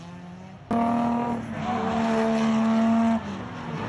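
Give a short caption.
Drift cars' engines revving hard, their pitch climbing and falling again and again as the cars slide through the corners in pairs, with tyre squeal.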